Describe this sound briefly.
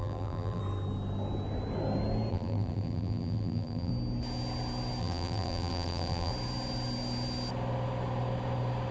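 Light single-engine propeller airplane's piston engine going to takeoff power.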